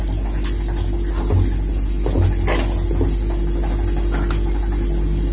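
Batter-coated potato kofta frying in hot oil in a steel kadhai: a faint sizzle with a few scattered light pops.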